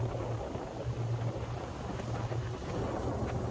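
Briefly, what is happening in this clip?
Outboard-powered fishing boat running at speed: a steady engine drone under heavy wind buffeting on the microphone, the gusts swelling and fading several times.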